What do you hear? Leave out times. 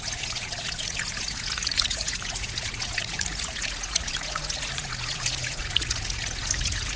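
Small forest stream flowing steadily: a constant trickling rush of water with many small splashes.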